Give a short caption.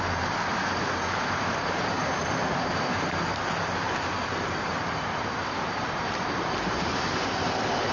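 High-rail pickup truck driving along the railroad track on its rail guide wheels.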